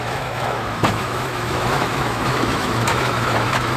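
Polaris snowmobile's two-stroke engine running steadily, with one sharp click about a second in.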